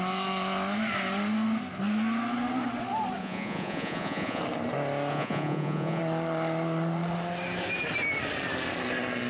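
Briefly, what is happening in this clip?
Rally car engines driven hard past the spectator, revving up and dropping back again and again as the cars accelerate and shift gear.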